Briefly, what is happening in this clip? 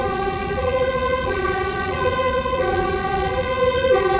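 Ambulance's two-tone air-horn siren sounding continuously, alternating a high and a low note, on an urgent run.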